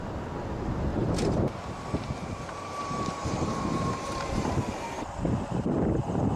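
Wind buffeting a camera microphone in irregular low gusts, loudest in the last few seconds. A faint steady whine slowly drops in pitch through the middle.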